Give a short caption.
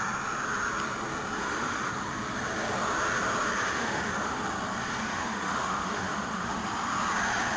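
Military jet aircraft flying overhead at low altitude.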